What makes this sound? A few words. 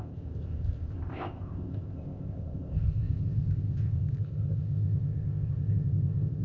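motor hum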